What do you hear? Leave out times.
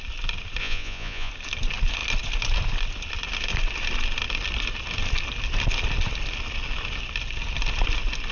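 Canyon Spectral mountain bike riding down a rough dirt singletrack, picked up by a camera mounted on the rider or bike: a constant low rumble and hiss of the tyres on dirt and gravel, with frequent sharp knocks and rattles from the bike over bumps and stones.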